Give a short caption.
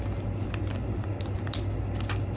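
Thin clear plastic penny sleeve crinkling and ticking as it is opened and a trading card is slid into it.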